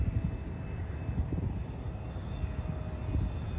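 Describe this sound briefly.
Wide-body twin-jet airliner on final approach, its engines' whine and rumble growing louder as it comes in low.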